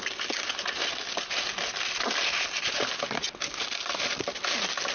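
Clear plastic stretch wrap and plastic bag crinkling and rustling as they are pulled and handled, with many small crackles throughout.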